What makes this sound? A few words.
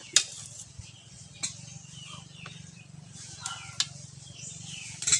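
rooster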